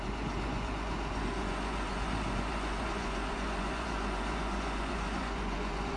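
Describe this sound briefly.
Diesel engine running steadily.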